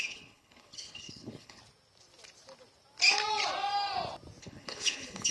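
A tennis rally on a hard court: sharp racket-on-ball strikes and foot noise. About three seconds in comes a louder wavering, squealing pitched sound lasting about a second.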